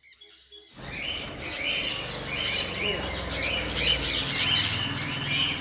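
A flock of aviary parrots, sun conures among them, calling all at once: a dense, continuous chorus of many short, high calls overlapping. It starts abruptly about a second in.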